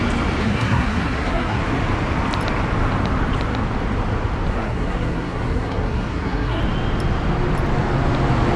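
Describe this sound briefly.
Road traffic on a busy city avenue.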